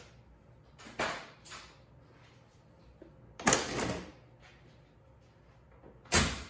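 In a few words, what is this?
clunk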